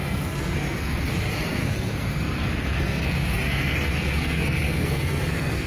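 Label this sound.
road traffic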